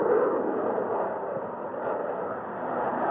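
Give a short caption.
Loud jet noise from the Avro Vulcan's four Rolls-Royce Olympus turbojets as the bomber passes over.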